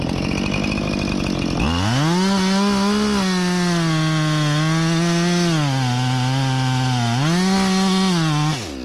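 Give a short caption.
Husqvarna 576 XP two-stroke chainsaw idling.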